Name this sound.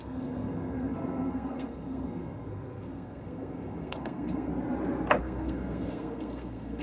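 handling noise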